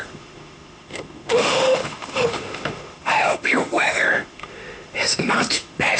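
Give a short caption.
Close-miked eating of crispy fried chicken.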